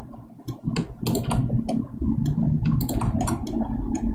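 Irregular clicks of a computer mouse and keyboard as the 3D view is orbited and zoomed: mouse-button presses and scroll-wheel notches.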